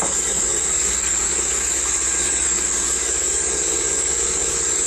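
Electric hand mixer running steadily at a constant speed, its twin beaters whisking thick cake batter in a bowl.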